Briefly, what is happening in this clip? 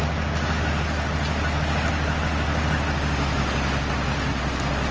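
Railway snow blower's heavy engine droning steadily as it churns through hard-packed snow, over a hiss of snow being cut and thrown.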